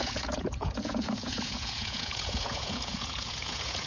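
Water sloshing in a plastic bucket under a hand, then muddy water pouring steadily out of the tipped bucket onto grass as the hand holds back the fish inside: the catch is being drained.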